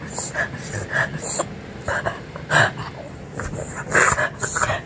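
Small terrier coughing in a string of short bursts, two or three a second, the loudest about three-quarters of the way through.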